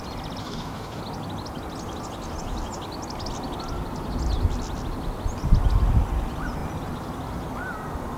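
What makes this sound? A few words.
garden ambience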